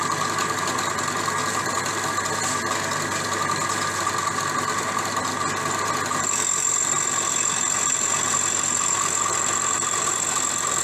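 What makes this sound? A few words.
drill press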